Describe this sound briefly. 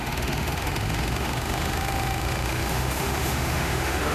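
Massey Ferguson 375 and Ford 4600 diesel tractor engines running under load as they work to pull out a stuck, overloaded trolley. A steady low engine note.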